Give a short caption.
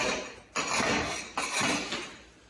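Long-handled floor scraper pushed across a wooden subfloor to strip carpet glue.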